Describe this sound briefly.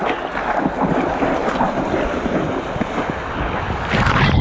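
Seawater splashing and sloshing close around a GoPro, with wind on the microphone.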